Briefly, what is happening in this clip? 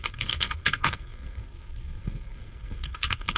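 Typing on a computer keyboard.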